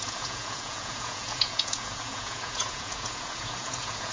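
Battered spinach pakoras deep-frying in a kadai of hot oil: a quiet, steady sizzle with scattered sharp crackles.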